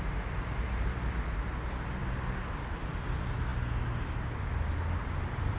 Soundscapes > Urban
250327 2880 FR Subway and walk from suburbs to Paris
Taking subway and walking, from suburbs to Paris, France (binaural, please use headset for 3D effects). First, I’m walking on the way for the train station. One can hear some other people walking and chatting around me, with the noise of traffic from the surroundings in the background. Then, at about #1:50, I’m approaching and coming into the train station. One can hear more people walking and chatting, as well as the beeps and noise of the ticket gates, then the atmosphere of the platform. At #4:10, the Metro (subway) is approaching, then I’ll come in, while a warning announcement about pickpockets is broadcasted. During the travel, one can hear people chatting, train doors opening and closing at each station, and some announcements. At #11:40, I’ll exit from the train, at Charles de Gaulle – Etoile Station, then I’ll walk through the long corridors of this underground station for about 6 minutes.